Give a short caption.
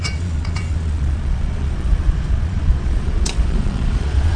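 A metal spoon clinking against an aluminium wok while stirring noodles in broth.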